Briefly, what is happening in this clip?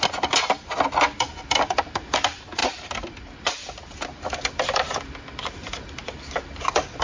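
Hard plastic toy vehicles being handled and knocked about in a cardboard box: a long, irregular string of clicks, taps and clatters.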